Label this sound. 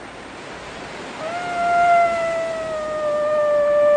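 voice cry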